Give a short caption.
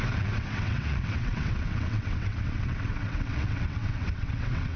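Suzuki sportbike engine running at road speed, largely buried under heavy wind rush on the camera microphone.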